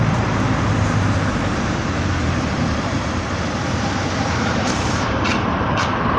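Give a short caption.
Street traffic: cars driving past on the road.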